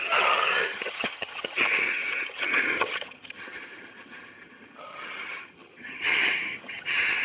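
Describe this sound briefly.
A person breathing hard close to the microphone, in wheezy breaths that come in two clusters.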